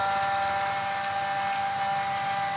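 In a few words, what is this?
engine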